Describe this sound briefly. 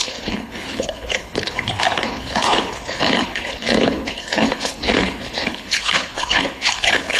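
Clear hard ice being bitten and chewed close to the microphone.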